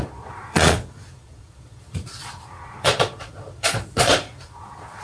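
Indesit dishwasher door pushed shut: two sharp thunks about a second apart, the second the louder, followed by a few lighter knocks and clicks.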